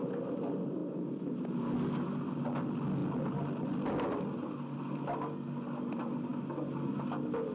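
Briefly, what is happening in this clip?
Truck-mounted concrete mixer running and discharging concrete down its chute into a crane skip: a steady engine hum with several sharp knocks.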